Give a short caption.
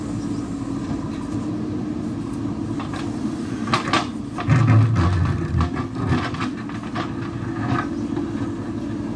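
JCB backhoe loader's diesel engine running steadily under load as its backhoe bucket digs into a rocky bank.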